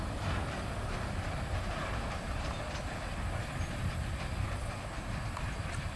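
Freight train of tank cars rolling slowly along the track: a steady low rumble of steel wheels on rail with faint scattered clicks, and one brief sharp click near the end.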